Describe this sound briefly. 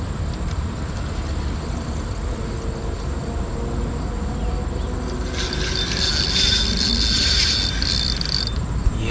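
Wind buffeting the microphone with a steady low rumble over the water.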